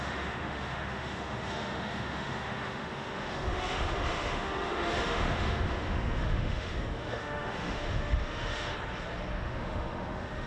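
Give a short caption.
Aircraft engines running at an airfield.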